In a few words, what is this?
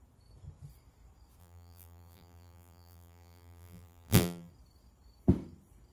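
shotgun barrels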